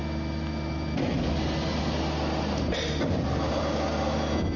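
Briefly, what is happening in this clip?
Steady machinery hum with several fixed tones from the hydraulic power driving a Boeing 747-200 body landing gear swing test.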